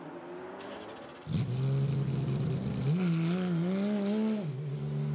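Porsche 991.2 GT3 R's 4.0-litre flat-six racing engine comes in loudly about a second in as the car pulls away from its pit stop. Its note wavers up and down for a couple of seconds, then settles to a steady note as the car drives off down the pit lane.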